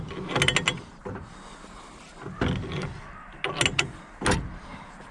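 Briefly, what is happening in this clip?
Pipe wrench working the gland of a hydraulic excavator lift cylinder: irregular metal clicks and clanks as the wrench jaws grip, slip and are reset.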